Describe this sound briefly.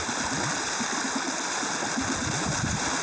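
Water pouring from a wooden trough onto a small wooden water wheel and splashing as the wheel turns: a steady rush of falling water with brief louder splashes scattered through it.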